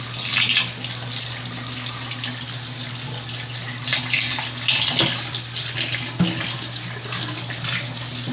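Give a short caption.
Tap water running into a stainless steel kitchen sink while hands rinse something under the stream.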